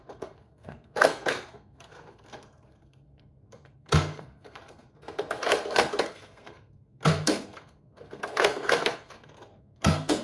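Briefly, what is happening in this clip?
Plastic foam-dart toy blaster being worked by hand.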